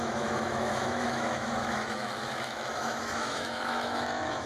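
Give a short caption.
A field of pure stock race cars racing on a dirt oval, several engines running hard at once in a loud, steady din. Their notes waver up and down as the cars lift and accelerate through the turns.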